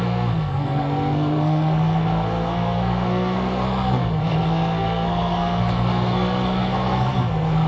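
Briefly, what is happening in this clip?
Porsche 911 GT3's flat-six engine under full throttle, heard from inside the car: the revs climb steadily.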